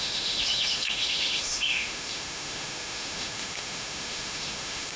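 Small plastic bag of T5 LED bulbs crinkling as it is handled, with a sharp tick about a second in, then quiet background with a brief chirp.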